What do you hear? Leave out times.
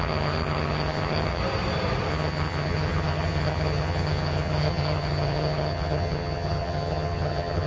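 A train running through the station, its rumble slowly growing louder, with a thin high squeal from the wheels on the rails.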